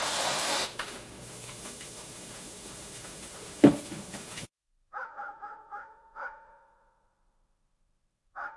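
A German Shepherd snapping at whipped topping, with a loud stretch of noise at the start and a sharp knock about three and a half seconds in. After a sudden cut, a dog barks in short, high calls in two groups, about five and then three.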